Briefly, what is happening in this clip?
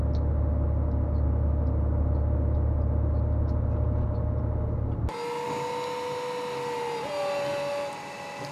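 Steady low drone of a Volvo FMX truck heard from inside the cab while driving.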